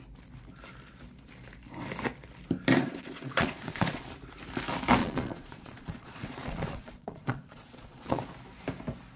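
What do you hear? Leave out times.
Plastic poly mailer bag crinkling and tearing as it is pulled open by hand.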